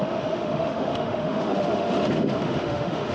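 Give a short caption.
Steady rolling noise of a bicycle ride: tyres on pavement and air rushing past, with a constant hum and scattered small clicks.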